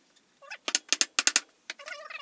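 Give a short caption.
Claw hammer driving nails into wooden fence-picket boards.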